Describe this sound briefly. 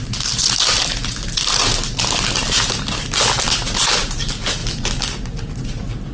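Hockey trading cards and their packaging handled by hand: three bursts of crinkling and rustling, with light clicks of cards between them.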